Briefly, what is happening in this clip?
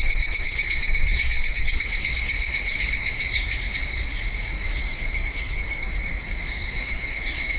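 High-pitched insect chirping, like crickets.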